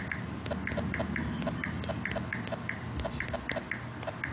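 Key-press clicks from an Android phone's on-screen keyboard as a search term is typed letter by letter: a quick, even run of short pitched clicks, about three or four a second.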